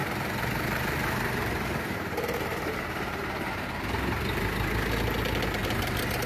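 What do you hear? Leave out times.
Engine of an old light dump truck running.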